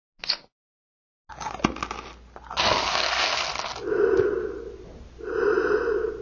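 Dry snack being chewed with loud crunches. About two and a half seconds in there is a rattling rustle of a hand digging into the bowl of the snack, followed by two short bursts of crunching near the end.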